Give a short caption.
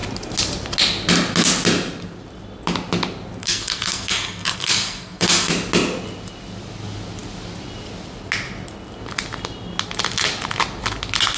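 Kinder Joy egg being opened by hand: irregular sharp plastic clicks and crinkling as the egg is turned, its two-part plastic shell pulled apart and the peel-off seal on the treat half torn back.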